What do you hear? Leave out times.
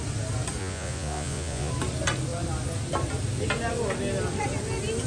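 Chicken pieces sizzling on a large flat iron tawa griddle.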